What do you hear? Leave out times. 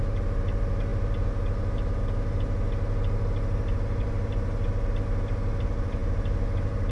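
Volvo VNL860 semi-truck's diesel engine running, heard from inside the cab.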